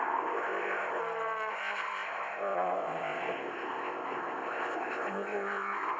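Display aircraft engine flying past, its drone falling steadily in pitch as it goes by, with a second fall in pitch in the later part.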